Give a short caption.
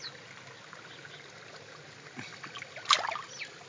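Shallow stream water trickling steadily.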